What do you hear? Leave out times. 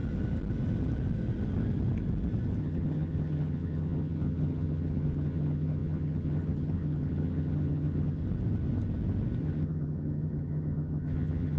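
Jet airliner's engines at takeoff power, heard inside the cabin over the wing.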